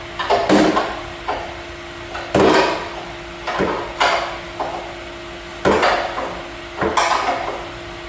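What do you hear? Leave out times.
Hand tools clicking and clinking against metal at the oil pan, a dozen or so short sharp strikes at irregular intervals, each ringing briefly. A faint steady electrical hum runs underneath.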